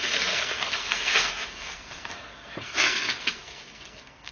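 Plastic blister packaging crinkling and rustling as a rubber archery damper is packed back into it. There is a longer bout at first, then a shorter one about three seconds in.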